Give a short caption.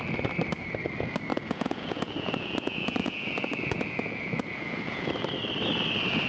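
Aerial fireworks going off: a dense, continuous run of crackles and pops.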